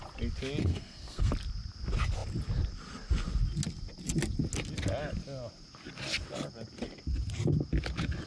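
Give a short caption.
Scattered knocks, clicks and rustles of a fish and tackle being handled on a bass boat's deck.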